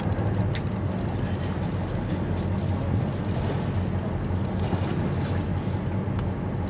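An idling boat engine with a steady low hum, under a haze of wind and water noise.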